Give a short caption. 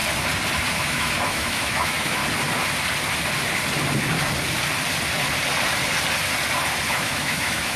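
Hail and rain falling hard in a steady hiss, pelting the ground and hedges.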